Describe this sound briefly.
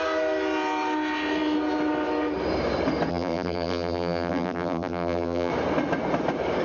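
New Mexico Rail Runner Express commuter train sounding its multi-chime horn as it approaches, a long blast, a short one and another long one, over a low diesel drone.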